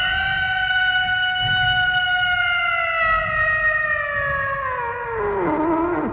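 A cat's single long drawn-out meow, held for about six seconds, its pitch slowly falling before it drops low and trails off near the end.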